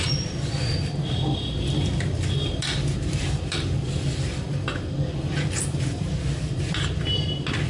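Hands kneading a stiff jaggery and ground flattened-rice dough in an aluminium pan, with scattered sharp knocks and scrapes against the metal pan, the loudest near the end. A steady low hum runs beneath.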